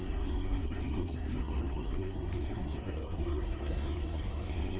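Steady outdoor background noise: a low rumble under a constant, fine, high-pitched trill, with no cattle calls.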